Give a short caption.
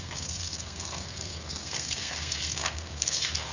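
A thin stream of water running onto a small carpet sample and trickling off across the wet floor, rinsing out soap, with a steady low hum underneath.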